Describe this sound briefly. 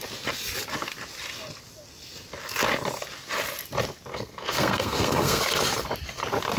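A shovel scraping and scooping through a gritty pile of sand and cement, in irregular crunching strokes.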